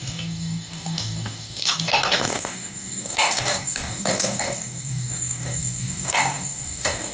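Kitchen knife cutting crisp green vegetable stems on a plastic cutting board: a few sharp, irregular knocks of the blade on the board with a crunch of stems. The loudest strokes come about three and a half and six seconds in.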